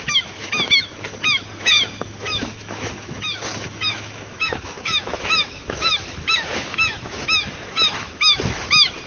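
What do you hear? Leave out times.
Birds calling continuously.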